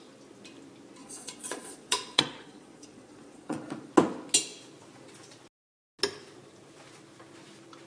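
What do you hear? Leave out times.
A metal spoon clinking and scraping against a ceramic bowl and baking dish while thick glaze is stirred and spooned out, with irregular sharp clinks over a low steady hum.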